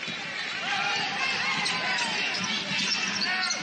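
Basketball game sound from the arena floor: a ball being dribbled on the hardwood court over a steady murmur of crowd and voices.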